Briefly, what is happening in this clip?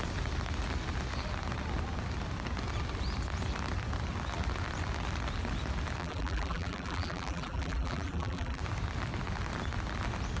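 Steady rain falling on wet concrete. It makes an even hiss dense with small drop ticks.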